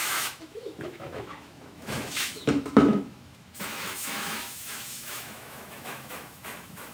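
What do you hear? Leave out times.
Garden hose spray nozzle hissing as water is sprayed onto a car during a rinse.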